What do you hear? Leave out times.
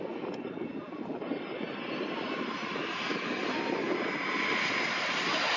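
Embraer Legacy 650 business jet touching down and rolling out, its two rear-mounted Rolls-Royce AE3007 turbofans giving a steady rumble.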